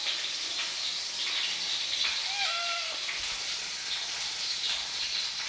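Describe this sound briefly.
A young kitten meowing again and again.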